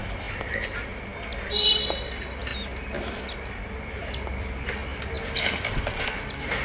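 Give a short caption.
Budgerigars chirping and chattering in many short calls.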